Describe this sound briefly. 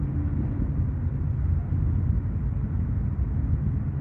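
Steady low rumble of outdoor background noise, with no distinct events on top.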